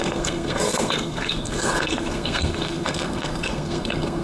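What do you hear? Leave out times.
Eating sounds: intermittent chewing and slurping of spicy rice cakes and ramen noodles, with chopsticks clicking against bowls in scattered short taps, over a faint steady hum.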